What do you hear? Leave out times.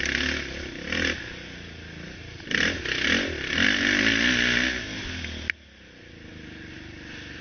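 ATV engine running under the rider's throttle, swelling in several loud revving bursts and dropping back, with clatter and scraping from the machine bouncing over the rough trail. The engine drops off sharply a little past the two-thirds mark.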